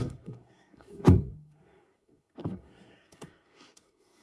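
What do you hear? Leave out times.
A snow-covered car door being cleared and opened: several dull thunks with scraping of snow between them.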